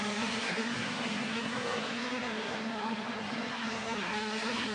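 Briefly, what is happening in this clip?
Several Supercar Lites rallycross cars' engines running hard at race pace at once, a steady, layered engine sound with small rises and falls in pitch as the cars work through the corners.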